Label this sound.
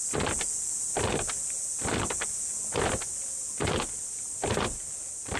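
rhythmic pulses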